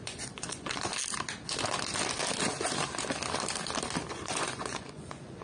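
Crinkling of a shiny foil-plastic Cars Mini Racers blind-bag packet being handled and turned over in the hands. It is a dense run of crackles, loudest in the first half, that dies away about four and a half seconds in.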